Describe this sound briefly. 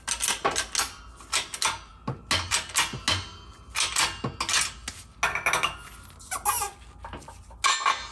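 Metal clicks and clinks from a bushing driver, a transmission gear and a shop press as a bushing is pressed into the gear.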